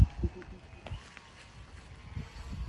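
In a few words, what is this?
RC airplane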